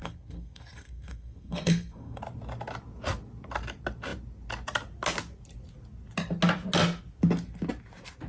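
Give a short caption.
Paper and card being handled on a desk: a folded paper sleeve and printed thank-you cards rustling and crinkling, with irregular sharp taps and crackles.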